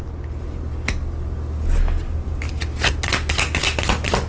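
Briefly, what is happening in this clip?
Tarot cards being shuffled and handled.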